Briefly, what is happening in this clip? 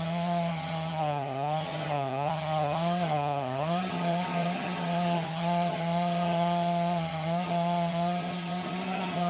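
Two-stroke petrol chainsaw running near full throttle and cutting into a tree stump, its engine pitch wavering as the chain bites into the wood.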